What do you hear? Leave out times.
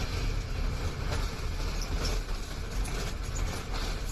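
A passenger train's diesel locomotive running at top speed, heard from inside the driver's cab: a loud, steady rumble of engine and wheels on the rails, with scattered faint clicks.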